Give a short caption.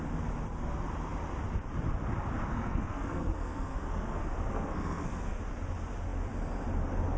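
Wind rumbling on the microphone over the steady hiss of passing road traffic.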